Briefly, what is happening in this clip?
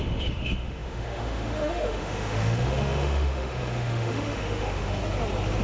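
Vehicle engine running steadily under load, heard from inside as it climbs a steep street, its pitch rising and falling with the throttle.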